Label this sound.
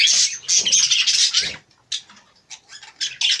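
parrot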